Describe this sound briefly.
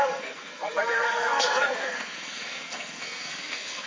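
People's voices calling out and talking at a rocket launch site, in three bursts.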